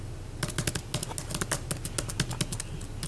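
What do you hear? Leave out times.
Typing on a laptop keyboard.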